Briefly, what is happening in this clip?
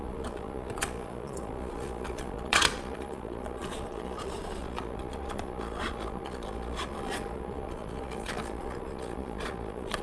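Cardboard box being handled and opened.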